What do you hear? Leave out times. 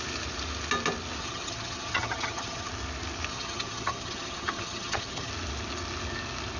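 Minced meat and tofu sizzling in a frying pan while a spatula stirs them, knocking and scraping against the pan in quick strokes.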